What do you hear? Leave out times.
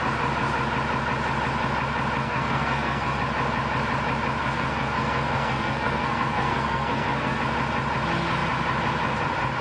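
A ZSU-23-4 Shilka's six-cylinder diesel engine running loudly and steadily, with a fast, rattly beat.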